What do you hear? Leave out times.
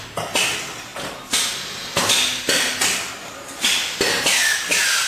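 Automatic tubular-bandage rolling and cutting machine running.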